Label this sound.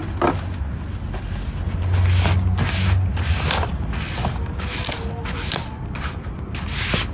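wiping cloth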